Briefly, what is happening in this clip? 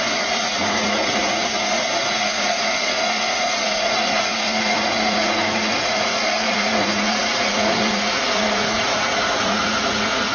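CNC cutting machine running.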